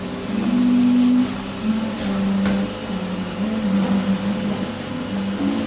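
A quiet wordless tune of held, nearly pure notes that step up and down in pitch, over a faint steady hum. One sharp click about two and a half seconds in.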